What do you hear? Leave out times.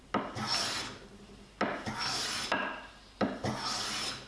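Block plane cutting shavings from an oak chair leg.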